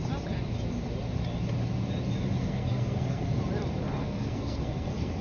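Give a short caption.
Steady engine and road rumble heard from inside a moving bus, with indistinct voices in the background.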